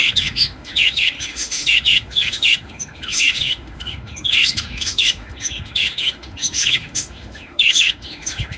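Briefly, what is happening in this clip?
Budgerigars chirping in short, high, rapid chirps.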